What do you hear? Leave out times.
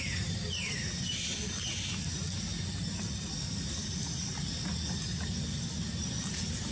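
Outdoor ambience: a steady low rumble under a steady high hiss.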